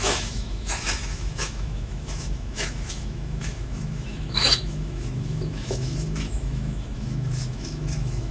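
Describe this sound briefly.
Bricks knocking and scraping against each other as they are set in place as edging, with handling noise on plastic sheeting.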